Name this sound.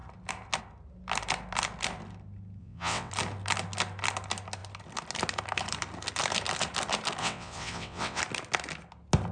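plastic bag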